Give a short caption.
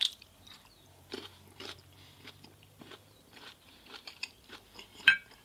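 A person chewing and crunching boiled bamboo shoot dipped in sauce, with many short sharp crunches and mouth clicks scattered throughout.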